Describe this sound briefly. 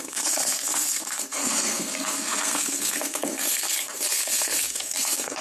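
Dry sand-cement being crushed and crumbled by hand: irregular crunching and crackling strokes with short pauses between them.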